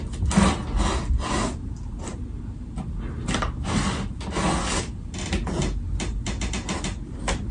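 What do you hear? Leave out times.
Packing tape on a cardboard shipping box being slit and scraped open with a small pointed tool: irregular scratching and rasping strokes, with a few sharp knocks against the cardboard.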